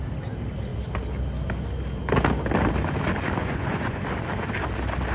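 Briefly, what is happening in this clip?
Many boots scuffing and shuffling on asphalt as a drill platoon dresses its ranks with arms out to the side.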